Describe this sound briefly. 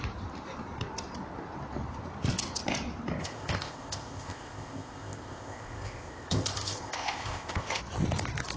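Scattered knocks and scuffs of a football drill on wet tarmac: a ball being kicked and trainers scuffing as the player turns and shoots.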